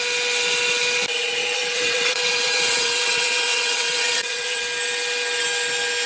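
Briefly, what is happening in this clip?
Table saw running and cutting into a small wooden block.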